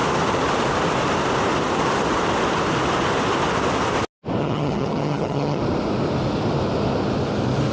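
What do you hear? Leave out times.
Mountain stream rushing over boulders in small cascades: a steady, loud rush of whitewater.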